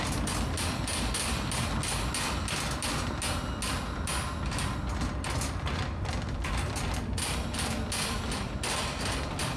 Rue Verheyden, Gare de l'Ouest, Molenbeek-Saint-Jean, Bruxelles - Weststation/Rue Verheyden-Trolley-Beat
Exploration of the street surface by walking around with a trolley, found in Rue Verheyden, near Weststation/Brussels
15 October 2016, 15:00